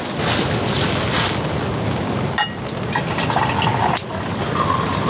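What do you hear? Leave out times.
Liquid poured from a glass bottle into a cup.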